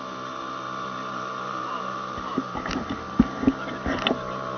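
HDX T2 BMS two-stroke outboard motor running steadily at constant speed, pushing an inflatable boat. From about halfway in, a few sharp knocks and thumps sound over the steady hum.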